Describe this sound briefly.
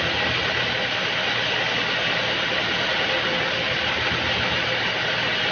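Sawmill band saw running and ripping a squared mahogany block into slabs: a steady, dense machine noise with a constant whine, unbroken throughout.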